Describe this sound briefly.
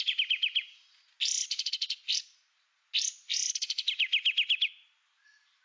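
Kapas tembak songbird singing in repeated bursts of fast, rattling chatter.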